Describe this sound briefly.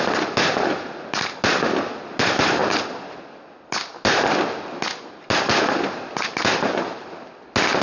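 A fireworks display.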